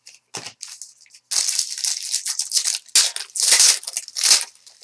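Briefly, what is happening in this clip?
Foil trading-card pack wrappers being torn open and crinkled: short scattered rustles.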